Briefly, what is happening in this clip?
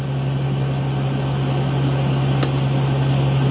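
Squid-jigging boat's machinery running with a steady low drone.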